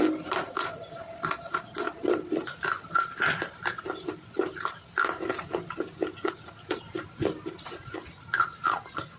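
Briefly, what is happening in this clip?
Crunching and chewing of broken baked-clay pipe pieces coated in a creamy paste, close to the mouth.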